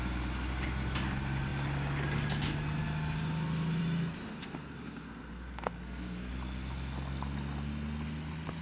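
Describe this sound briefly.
Semi-truck diesel engines pulling away and accelerating through the gears: the engine note climbs, drops at each upshift and climbs again.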